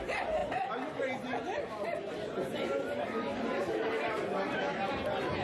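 Crowd chatter: many voices talking and calling over each other in a large hall. A low bass sound cuts off about half a second in.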